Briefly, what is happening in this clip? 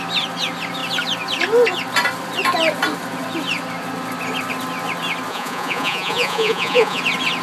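Young chickens peeping: a constant chatter of short, high calls that each fall in pitch, with a few lower calls now and then.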